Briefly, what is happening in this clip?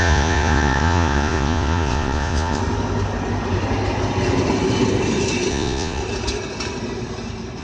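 ČD class 854 diesel railcar and its train accelerating away.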